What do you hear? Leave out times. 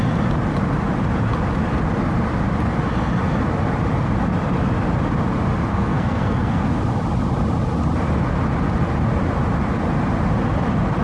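Steady low rumble of distant road traffic, with faint intermittent scraping from a beaver's teeth gnawing bark and cambium off a log.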